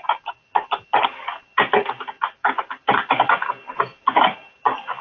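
Typing on a computer keyboard: quick, irregular keystrokes in short clusters with brief pauses between them.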